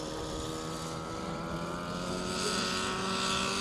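Nitro RC helicopter's glow engine and rotor running, rising in pitch and getting louder from about two and a half seconds in as the head spools up for lift-off.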